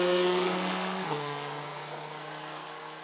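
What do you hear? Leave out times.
Audi R8 Spyder's V10 engine as the car drives a winding road.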